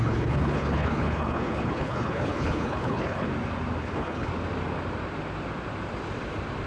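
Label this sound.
road traffic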